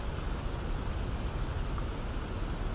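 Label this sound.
waterfall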